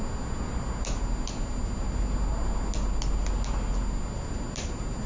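Scissors snipping thin leather: about seven short, sharp snips at irregular intervals.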